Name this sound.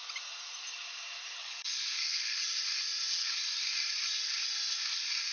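drill press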